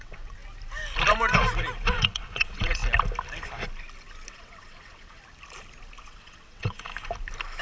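Indistinct voices calling out from about half a second in for a few seconds, then a quieter stretch with scattered knocks and clicks.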